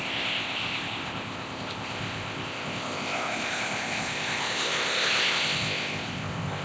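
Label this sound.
surf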